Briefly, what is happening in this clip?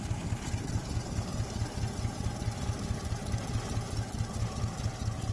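Vintage tractor engine running steadily under load with a rapid, even exhaust beat while pulling a multi-bottom plow through the soil.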